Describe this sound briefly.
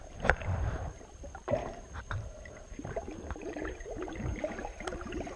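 Muffled underwater sound heard through a GoPro's waterproof housing: water sloshing and gurgling, with irregular knocks and thumps.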